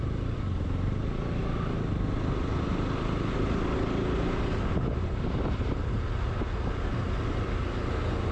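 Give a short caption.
Motorcycle engine running steadily while riding along a highway, a low, even engine note under road noise.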